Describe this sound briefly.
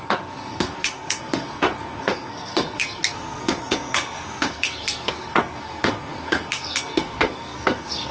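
Body percussion phrase played over and over in a steady repeating rhythm: finger snaps mixed with hand slaps on the chest and thigh. A faint steady tone runs underneath.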